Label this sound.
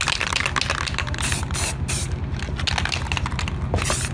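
spray can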